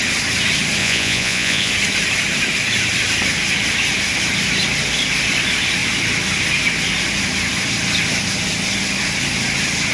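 Dense, continuous peeping and chatter of a huge flock of 17-day-old broiler chickens, over the steady low hum of a tunnel-ventilated poultry house's fans.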